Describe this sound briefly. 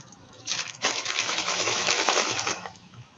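Plastic zip-top bag of vinegar, cornstarch and baking soda being handled: light crinkles and clicks as it is sealed.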